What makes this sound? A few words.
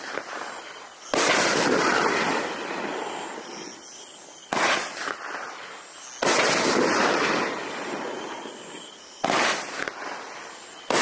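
firework cake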